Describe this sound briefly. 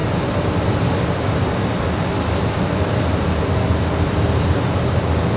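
Steady interior running noise of an H set (OSCAR) double-deck electric multiple unit under way between stations: a constant low rumble from the running gear on the track, with no breaks or sudden events.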